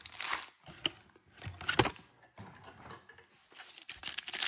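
Foil trading-card pack wrappers rustling and crinkling as the packs are handled, with a few sharp cracks. Near the end there is denser crinkling as a pack is torn open.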